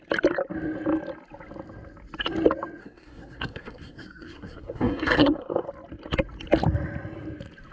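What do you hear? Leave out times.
Underwater sound heard through a diver's camera: irregular clicks and knocks, gurgling, and a steady low hum.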